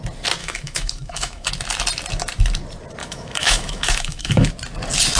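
Foil trading-card pack wrappers crinkling and tearing as hands open packs and handle the cards, an irregular run of small crackles and rustles. One sharper knock a little over halfway through.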